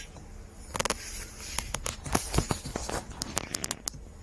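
Light, irregular clicks and taps of a cast-iron plane body rocking against a granite surface plate as it is pressed down at one end. It is being checked for flatness after straightening: the body still pivots in the middle.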